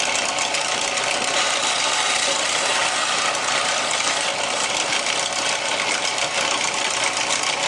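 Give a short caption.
Bench belt sander grinding the edge of a clear plastic wingtip nav-light lens.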